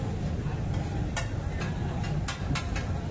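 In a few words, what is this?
spatula on griddle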